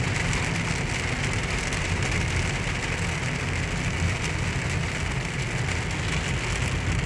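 Heavy rain falling on a car's roof and windshield, heard from inside the cabin, over the steady low rumble of the moving car's engine and tyres on a wet road.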